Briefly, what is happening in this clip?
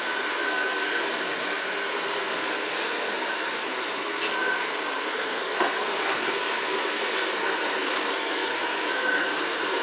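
Electric blower fan of an inflatable Christmas train decoration running steadily: an even whir with a constant hum and a few faint ticks.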